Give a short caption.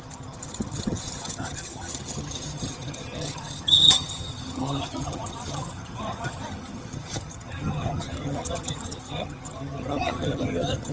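Players' shouts and calls during a small-sided football match on artificial turf, with scattered sharp knocks of the ball being kicked.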